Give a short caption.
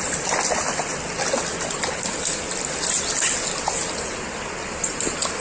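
Slow river flowing with a soft, steady trickle.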